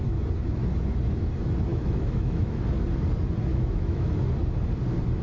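MetroRail Class 10M5 electric multiple unit running on the rails as it approaches and draws level, a loud, steady, mostly low noise of wheels and running gear.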